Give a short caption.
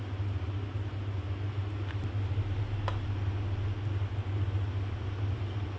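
A steady low mechanical hum.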